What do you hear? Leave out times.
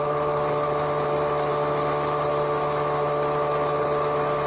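Motorboat's outboard motor running at a steady cruising speed, an even drone that does not change, heard from aboard the moving boat.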